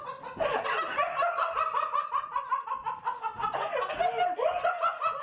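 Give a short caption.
People laughing hard, in several long runs of rapid, pulsing laughter that slide down in pitch, one after another with only brief breaks.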